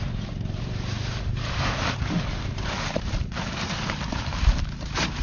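Wind buffeting the microphone, a steady low rumble, with a couple of brief bursts of rustling about one and a half seconds in and near the end.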